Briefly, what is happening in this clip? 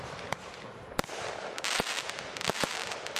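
Aerial fireworks going off in a rapid, even sequence.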